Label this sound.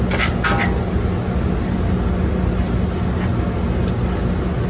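kitchen machinery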